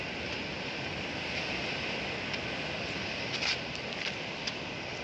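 Ocean surf breaking and washing onto the shore, a steady rushing noise, with a couple of brief clicks about three and a half seconds in.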